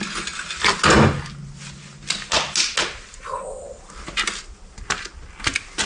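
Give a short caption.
Scattered clicks and knocks of handling wood and screws.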